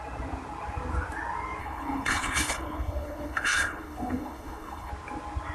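Metal spoon scraping and clinking against a plate as rice is scooped up: three short strokes between about two and four seconds in, the last the loudest.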